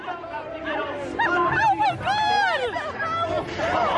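Overlapping voices talking and calling out: a live pirate actor and boat riders talking over one another with lively up-and-down pitch.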